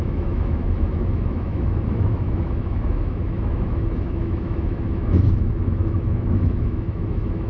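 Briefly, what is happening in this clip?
Steady low rumble of a car driving, with tyre and road noise and a faint engine hum, heard from inside the car.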